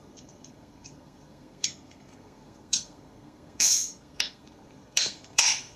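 A person drinking a canned carbonated soda close to the microphone: a handful of sharp, clicky sips and swallows, the longest and loudest about three and a half seconds in and three more quickly after it.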